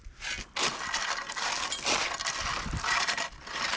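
Steel hand tools scraping and crunching through gravelly soil: a couple of short scrapes, then a steady scrape of grit and stones for about three seconds.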